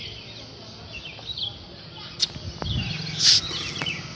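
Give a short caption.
Small birds chirping in short repeated calls.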